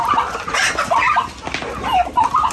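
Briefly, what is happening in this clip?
Chickens clucking and calling, a constant stream of short overlapping calls.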